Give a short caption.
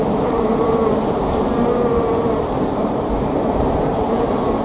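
Steady hum of many worker honeybees crowded together on a brood comb, its pitch wavering slightly as bees move.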